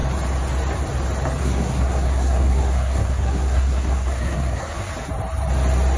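Boat engine running steadily while the boat is under way, with a strong low hum and the rush of water from the wake.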